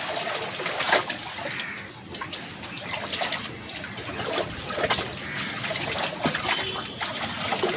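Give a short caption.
Water splashing and trickling in a plastic tub as very long hair is dunked in and wrung out, water running off the hair back into the tub.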